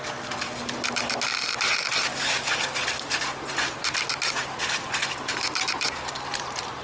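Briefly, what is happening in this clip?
Footsteps crunching and crackling on snow-crusted pond ice.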